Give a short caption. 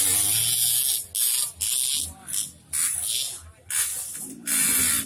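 Dirt bike engine revving hard in on-off bursts as the bike labours up a slick mud climb, with spectators' voices.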